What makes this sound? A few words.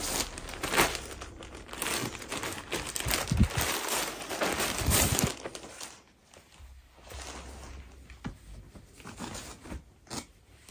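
plastic bag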